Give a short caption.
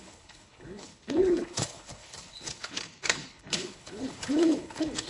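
Pigeons cooing over and over in short, low, arching notes, with a few sharp clicks and knocks as the slatted lid of a wooden pigeon carrier is opened and a hand reaches in among the birds.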